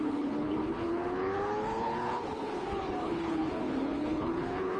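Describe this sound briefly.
TQ midget race car's engine heard from the cockpit.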